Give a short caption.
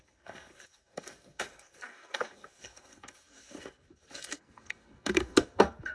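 Snack packets and bottles being handled and set into a rolling cart.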